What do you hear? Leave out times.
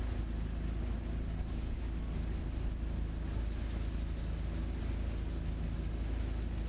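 Helicopters running at idle while parked: a steady, unchanging engine and rotor drone with a constant low hum.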